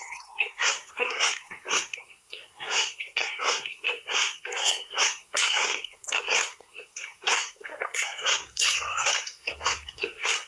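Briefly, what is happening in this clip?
Refrozen block ice coated in matcha powder being crunched and chewed in the mouth, close to a clip-on microphone.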